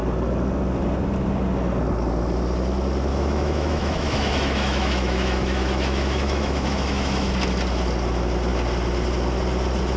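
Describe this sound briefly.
Fendt 720 Vario tractor's six-cylinder diesel engine running steadily under load as the front plow pushes heavy snow, holding an even pitch throughout.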